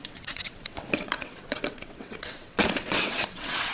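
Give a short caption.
Rigid cardboard box being pried open by hand.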